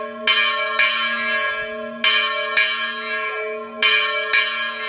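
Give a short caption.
Church bells ringing the first call to Sunday mass.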